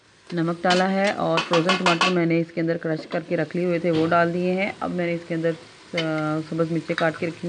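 Masala frying in ghee in a pressure-cooker pot, sizzling as a steel ladle stirs it, with a woman's voice talking over it.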